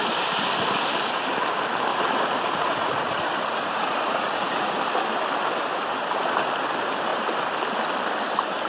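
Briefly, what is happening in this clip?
Heavy rain and fast, muddy floodwater rushing down a flooded dirt road, making a steady roar of water.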